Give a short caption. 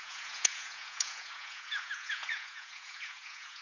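Osprey calling: short series of quick, thin whistled 'kyok-kyok' notes, with two louder sharp calls among them.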